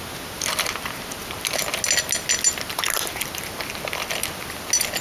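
Ragdoll cat crunching dry kibble from a stainless steel bowl: quick clusters of crisp crunches start about half a second in, the loudest a little past halfway, with one more burst near the end.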